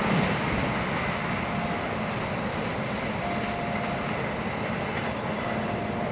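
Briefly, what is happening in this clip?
Argo Wilis express train running past at speed on a curve and receding.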